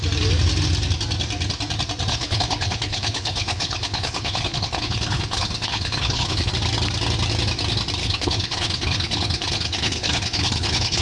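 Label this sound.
car engine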